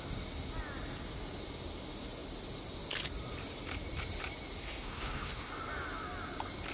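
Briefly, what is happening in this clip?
Outdoor summer ambience: a steady high drone of insects, with crows cawing a few times in the background.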